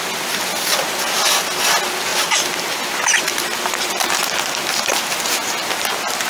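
Footsteps crunching over loose creek rock, with scattered clicks and knocks of stones shifting underfoot; the loudest is a sharp knock about four and a half seconds in.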